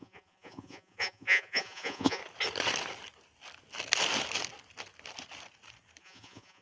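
A dog close to the microphone in dry leaf litter: a run of small crackles and clicks, then two breathy bursts, the second as it licks its lips.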